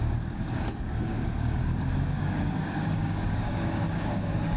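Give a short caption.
Kubota MU5501 tractor's four-cylinder diesel engine running steadily under load as it pushes soil to level a field.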